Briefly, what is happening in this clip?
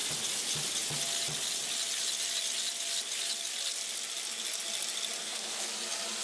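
Audience applauding and cheering in a large hall.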